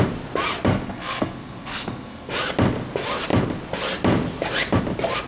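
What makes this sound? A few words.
paintbrush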